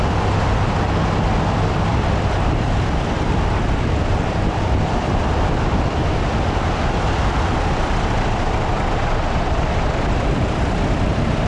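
Cessna 172B's six-cylinder Continental O-300 engine and propeller at low approach power on final, with airflow rushing past. The engine's steady low tone fades about halfway through as power comes back for landing.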